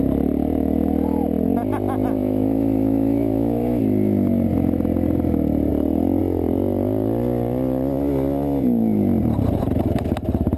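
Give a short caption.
Suzuki DR-Z400E single-cylinder four-stroke dirt bike engine heard up close from the bike, revving hard and falling back again and again as the rider works the throttle and shifts through the trail. The pitch climbs and drops repeatedly.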